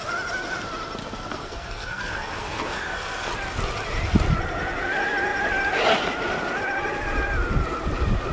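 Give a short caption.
Small RC crawler trucks' electric motors and gears whining, the pitch wavering up and down with the throttle, with two sharp knocks.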